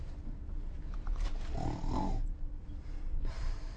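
A woman snoring in her sleep, the loudest snore about halfway through, over a steady low hum.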